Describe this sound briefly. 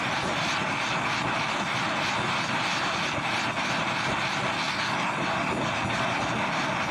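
Handheld Bernzomatic gas torch burning with a steady flame roar, heating the aluminium crankcase half's bearing bore to expand it for fitting a bearing.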